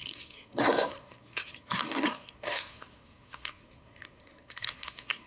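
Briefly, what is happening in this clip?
Small plastic toiletry items handled and set down on a table: bottles and tubes clicking and knocking.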